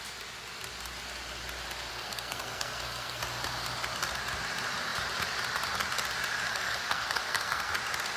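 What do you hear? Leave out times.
HO scale model train running past on the track, its wheels rattling and clicking over the rails with a motor whir. It grows steadily louder as it approaches.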